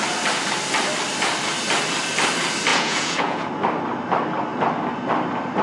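Heidelberg printing press running, its mechanism clacking in an even rhythm about twice a second over a steady machine din. A high hiss over it stops about halfway through.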